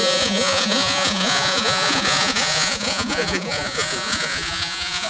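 Nitro RC car engine revving up and down in quick repeated throttle blips, then holding a steadier, slowly rising pitch that fades away near the end as the car drives off.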